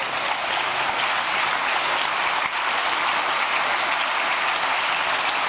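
Large audience in a hall applauding: many hands clapping at a steady level.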